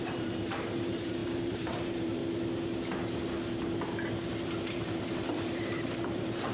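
A4 paper overwrapping machine running: a steady hum under a continuous mechanical clatter, with short clicks and knocks from its folding mechanism repeating every half second to a second.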